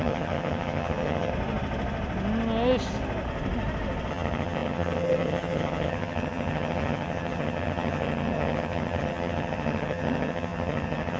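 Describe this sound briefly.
Indistinct chatter from a gathering of people, with a few brief voices standing out, over a steady low mechanical hum.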